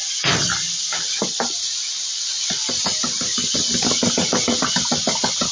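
A raw egg being beaten in a clear plastic cup: a utensil clicking and knocking against the cup, a few single strokes at first, then a quick, even beat of about six strokes a second that cuts off suddenly near the end.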